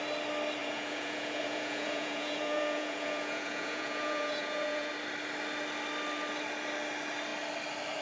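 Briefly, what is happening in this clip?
A CNC router's spindle running at high speed while a fine tapered bit carves a relief into a wooden panel: a loud, steady whine that holds its pitch, with small swells now and then.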